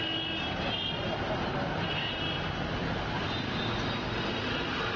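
Steady street noise around a roadside food stall: passing traffic together with an egg omelette frying in oil on a gas-fired tawa. Thin high tones come and go in short stretches.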